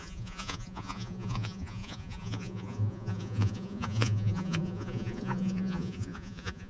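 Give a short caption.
Australian Kelpie chewing and crunching through a raw turkey back, with many sharp bone cracks coming irregularly.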